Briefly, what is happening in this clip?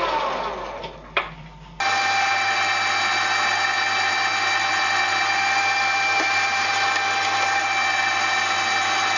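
Vertical milling machine running steadily with a small drill bit, drilling holes in a steel part.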